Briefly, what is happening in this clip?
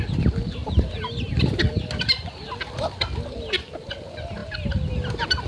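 Young Belgian d'Uccle bantam chicks peeping and clucking, many short gliding calls overlapping throughout.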